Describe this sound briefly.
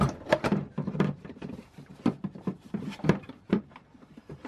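Plastic airbox housing knocking, scraping and clattering in irregular knocks as it is worked loose and lifted out of the engine bay.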